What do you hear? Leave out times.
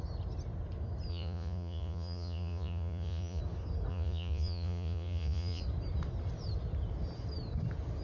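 Outdoor ambience: small birds chirping again and again over a steady low rumble.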